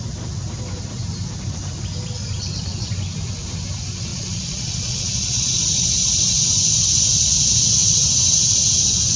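An insect's high, even buzzing call that swells in about four seconds in, holds loudest through the middle and fades away near the end, over a steady low rumble.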